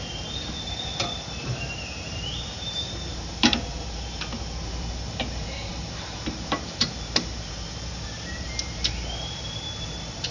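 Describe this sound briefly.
Scattered metallic clicks and knocks of a car's front disc brake caliper and pads being handled and fitted back onto the caliper bracket.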